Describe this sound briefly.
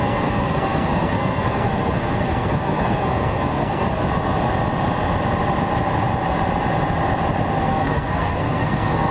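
Kawasaki Zephyr's air-cooled inline-four engine pulling steadily on the road, its pitch drifting up and down with the throttle, mixed with road and wind noise.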